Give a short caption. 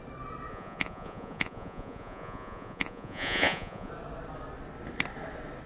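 Computer mouse clicking: six sharp single clicks spaced irregularly.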